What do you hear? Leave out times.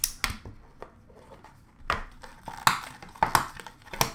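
Hands handling and opening a cardboard trading-card box: irregular rustling and crinkling of cardboard and packaging, with scattered taps and scrapes.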